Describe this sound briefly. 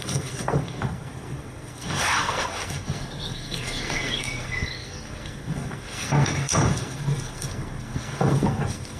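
Scattered metallic clicks and knocks of a socket wrench tightening the nut on a lawn tractor's front wheel axle.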